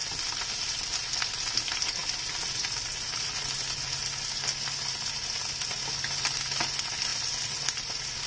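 Flour-coated cod pieces pan-frying in oil in a nonstick frying pan: a steady sizzle with scattered crackles, as the pieces are turned with chopsticks.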